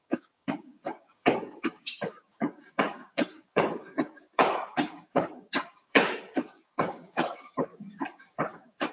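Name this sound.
footsteps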